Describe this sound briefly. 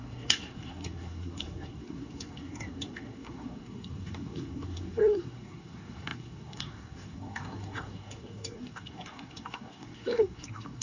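Children eating: chewing, with scattered clicks of plastic spoons and forks against plates.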